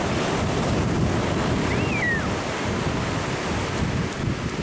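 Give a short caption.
Ocean surf breaking and washing up the beach, with wind buffeting the microphone. A few brief high-pitched cries from small children come through the surf.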